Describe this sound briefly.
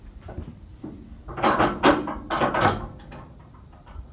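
Metal clanks and rattles from a Hudson bandsaw mill's log clamp being worked tight against a log.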